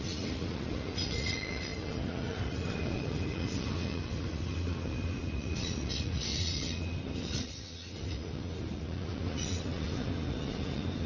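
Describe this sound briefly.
Double-stack intermodal freight train rolling past, a steady heavy rumble of wheels on rail.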